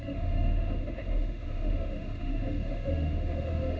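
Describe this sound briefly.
ATV engine running at trail speed over rocky ground, its low drone swelling and easing as the throttle is worked.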